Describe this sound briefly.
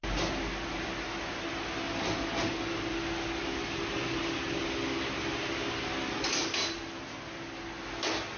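A steady machine hum, with a few sharp clicks and knocks.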